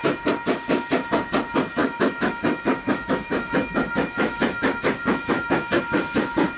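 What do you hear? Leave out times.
NZR Ja class 4-8-2 steam locomotive working hard.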